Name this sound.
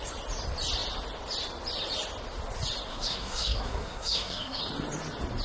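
bird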